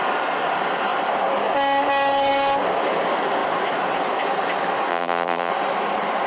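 Steady road and traffic noise from driving on a highway beside a semi truck, with one horn blast about a second long, starting roughly one and a half seconds in.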